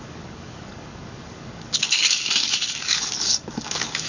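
Metal jewelry chains jangling and clinking as they are handled and moved. The jangling starts about two seconds in and lasts about a second and a half.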